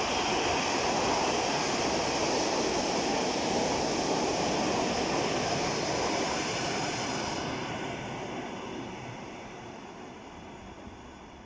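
ED9M electric multiple unit pulling into a station and running past close by: loud, steady rolling noise of its wheels on the rails, which fades away over the last few seconds as the train slows and draws off down the platform.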